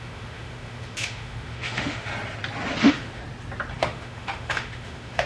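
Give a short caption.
Scattered clicks, taps and rustles from hands handling materials during the install.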